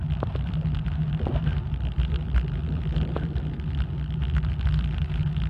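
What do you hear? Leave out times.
Bicycle being ridden along an asphalt street: a steady low rumble of tyres on the road and wind on the microphone, with scattered sharp clicks and rattles.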